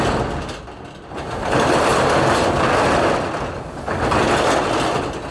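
Steel roll-up shop door running down its guides, its corrugated metal curtain rattling as it uncoils; the rattle is loudest from about two seconds in, as the door comes down to shut.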